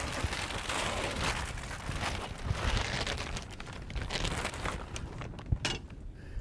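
Plastic poly tarp crinkling and rustling as it is pulled and smoothed over a roof edge by hand. The rustle dies down about four and a half seconds in, with a few sharp clicks near the end.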